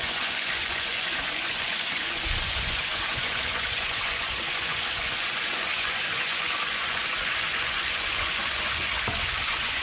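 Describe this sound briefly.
Fish pieces frying in a pan of hot oil: a steady sizzle.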